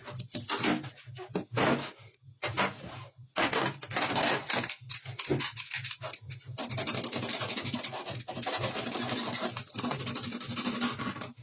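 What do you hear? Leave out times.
Scraping, rubbing and light knocks of hand work on a car tyre during a section repair.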